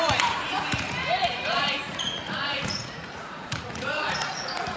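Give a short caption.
A basketball being dribbled and bouncing on a hardwood gym floor during a youth game, with voices from players and the sideline ringing through the large gym.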